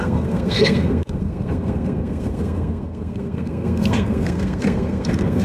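Steady low rumble of a Shinkansen bullet train's passenger cabin at speed, with faint clicks and mouth sounds of chewing close to the microphone.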